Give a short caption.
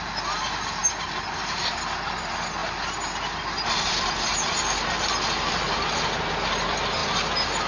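Komatsu D31A crawler bulldozer's diesel engine running steadily under load as it pushes rock fill, with clatter from the tracks and stones.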